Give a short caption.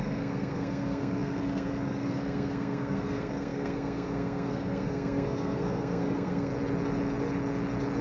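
Steady machine hum from the water pumps and filtration of an indoor saltwater pond: one low humming tone with many higher overtones over a faint rushing, unchanging throughout.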